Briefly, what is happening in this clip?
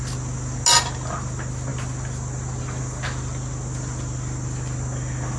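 Insects chirring steadily in a continuous high-pitched drone.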